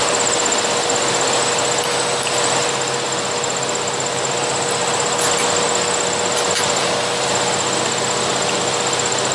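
A steady high-pitched insect trill, cricket-like, fast and pulsing, with a faint low hum beneath it. A few faint clicks as a USB-C cable plug is handled and pushed into the flashlight's charging port.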